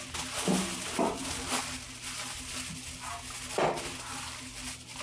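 Aluminium foil crinkling and rustling as it is folded and pressed around a masonry brick by hand, with a sharp knock about three and a half seconds in.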